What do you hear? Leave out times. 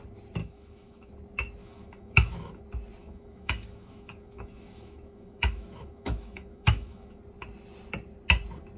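Wooden rolling pin rolling dough out on a wooden pastry board, knocking and clacking against the board as it is pushed back and forth.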